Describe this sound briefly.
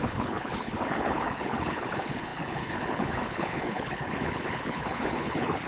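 Motorcycle running along a road, its engine mixed with a steady rush of wind and road noise.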